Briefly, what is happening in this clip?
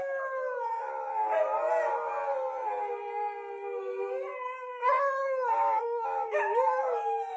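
Two huskies howling together in long, overlapping howls that rise and waver in pitch.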